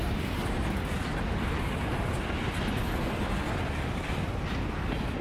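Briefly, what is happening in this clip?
Freight train boxcars rolling slowly past, with a steady rumble of steel wheels on rail.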